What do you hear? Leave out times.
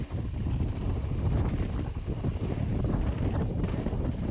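Wind buffeting a head-mounted GoPro's microphone during a fast mountain-bike descent, over the rumble of tyres on a dirt trail and the rattle of the bike over bumps, with many short knocks.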